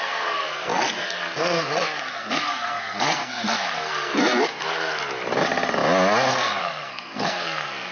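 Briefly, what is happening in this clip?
Yamaha YZ 125 single-cylinder two-stroke motocross bike being ridden hard off-road, its engine revving up and falling back again and again as the throttle is worked.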